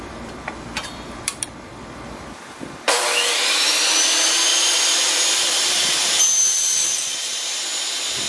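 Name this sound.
table saw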